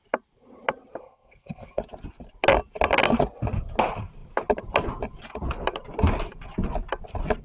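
Footsteps and handling noise: irregular clicks, knocks and low thumps, with a louder knock a little under three seconds in.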